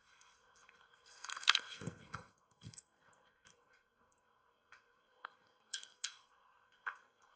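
Kittens stirring in a plush fleece cat bed: a soft rustle of fabric a little after the start, then a few scattered small clicks and smacks.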